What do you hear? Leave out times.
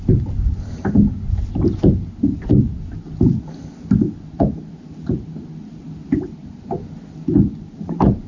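Small waves slapping irregularly against the hull of a fishing boat, a steady run of uneven knocks and thumps with a few sharper clicks.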